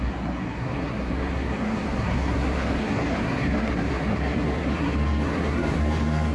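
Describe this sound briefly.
DB Class 643 "Talent" diesel multiple unit pulling out and passing close by, its diesel engines running under power over the wheels on the rails.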